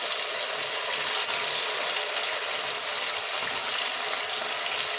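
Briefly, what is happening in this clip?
Marinated chicken pieces sizzling and bubbling as they deep-fry in hot oil in a kadhai, with more pieces going in one by one.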